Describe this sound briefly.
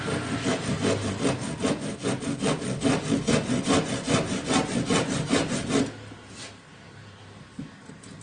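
Hasston Prohex 16-inch hand saw cutting through a piece of wood with quick back-and-forth strokes. The sawing comes in three runs.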